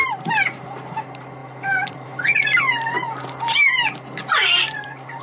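A toddler's short, high-pitched squeals and whines, four or five of them, each bending up and down in pitch, over a faint steady hum.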